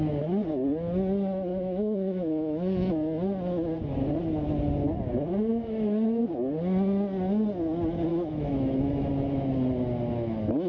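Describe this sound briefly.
1992 Honda CR125's single-cylinder two-stroke engine under hard riding, revving up and falling back over and over as the throttle is worked and the gears are changed, with a few sudden drops in pitch.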